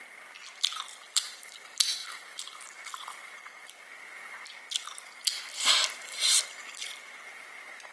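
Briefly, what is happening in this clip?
Close-miked eating of sauced instant noodles.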